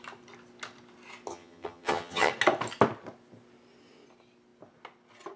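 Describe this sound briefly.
Metal chainsaw parts and loose saw chain clinking and clattering as a Husqvarna 572XP is handled during reassembly on a workbench.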